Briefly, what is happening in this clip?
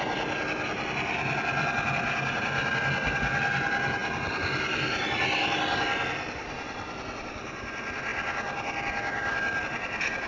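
HO scale model locomotive's small electric motor and gearing running steadily, heard from a camera riding on the train, with the wheels rattling along the track.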